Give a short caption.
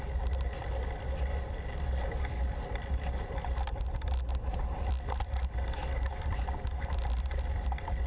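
A bicycle ridden fast over a dirt forest trail: a steady heavy rumble from the tyres and wind buffeting the camera, with small rattles and clicks from the bumps throughout.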